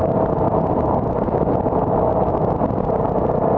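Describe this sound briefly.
Steady road and engine noise of a car being driven, with a hum that drifts slowly up and down in pitch.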